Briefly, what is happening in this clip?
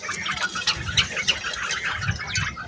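A flock of house crows feeding and calling, giving many short, scattered calls, with occasional low thumps among them.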